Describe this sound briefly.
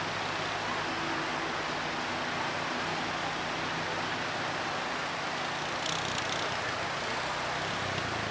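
Steady rushing noise of flash-flood water running across open ground.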